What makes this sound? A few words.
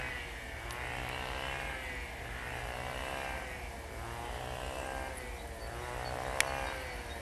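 diesel locomotive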